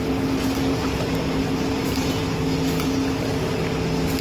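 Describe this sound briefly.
Food depositing machine and factory machinery running.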